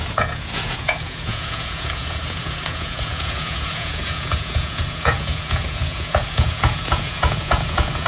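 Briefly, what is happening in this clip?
Minced garlic sizzling in oil in a nonstick frying pan, stirred with a wooden spoon that knocks against the pan now and then.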